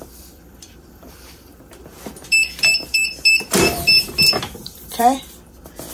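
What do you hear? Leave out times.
Clamshell heat press pre-pressing a cotton T-shirt: two clunks as the press is shut.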